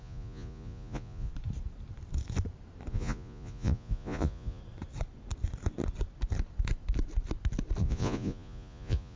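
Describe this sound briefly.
Stickers being pressed onto and peeled off a microphone right at its surface. The sound is crackly, tearing peels and scratching, broken by many sharp clicks and taps, with a low handling rumble.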